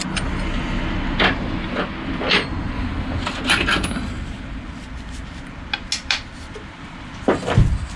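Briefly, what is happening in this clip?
Metal hand tools and small metal parts clicking and clinking irregularly during hands-on work on a motorcycle engine.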